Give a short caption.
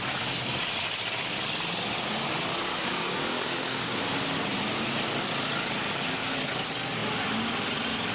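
Several V8 demolition derby cars running and revving at once, their engine pitch rising and falling over and over under a dense wash of engine and exhaust noise.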